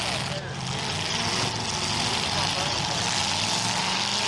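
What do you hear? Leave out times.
Demolition derby cars' engines running and revving in a dirt arena, their pitch rising and falling again and again, with voices in the background.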